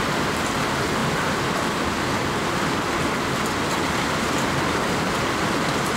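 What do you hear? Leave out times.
Steady rain falling, an even, unbroken hiss of drops.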